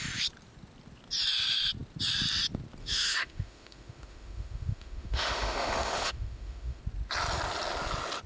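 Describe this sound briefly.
Aerosol whipped-cream can hissing in about eight short bursts as a macaque works the nozzle with his mouth and hands to spray cream out.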